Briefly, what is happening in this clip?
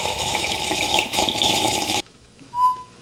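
A man whistling: three short notes, each higher than the last.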